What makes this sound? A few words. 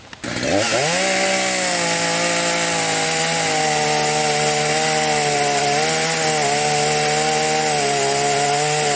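chainsaw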